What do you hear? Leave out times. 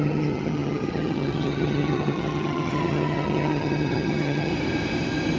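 Athens metro Line 2 train arriving at an underground station platform.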